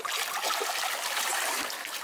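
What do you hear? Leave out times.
A hooked wels catfish splashing at the water's surface as it is brought in to be landed.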